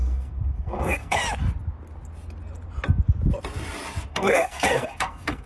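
A man coughing and clearing his throat in two short bouts, gagging at the stench of opened surströmming (fermented herring), with a dull knock in between.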